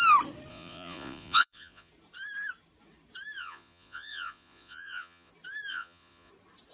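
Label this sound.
kitten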